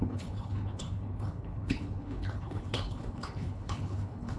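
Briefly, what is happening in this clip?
Close-miked eating sounds of two people eating fried chicken and rice with their hands: chewing, lip smacking and small wet clicks in a steady stream, over a steady low hum.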